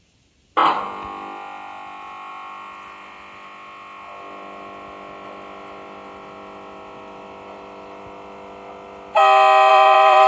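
Sound decoder of a model MÁV V43 electric locomotive: a sudden start about half a second in that settles into a steady hum of several tones, then a loud horn blast lasting about a second near the end.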